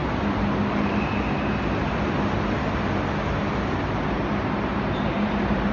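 Steady mechanical drone: an even rushing noise with a constant low hum that does not change.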